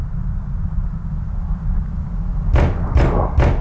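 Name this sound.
knocking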